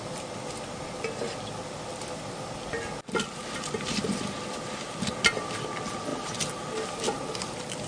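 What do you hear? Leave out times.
Raw vegetable pieces (potato, carrot, onion, leek) dropped and pressed by hand onto browned lamb in a pan, making faint scattered soft taps and clicks over a low steady hum.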